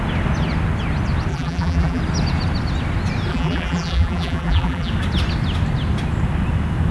Arboretum Park Bench
free use
park field recording H6 Zoom stereo
ambient, bench, field, park, recording, trees